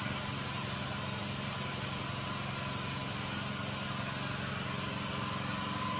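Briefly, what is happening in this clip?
A small engine running steadily at an even speed, a constant low drone with a faint thin whine above it.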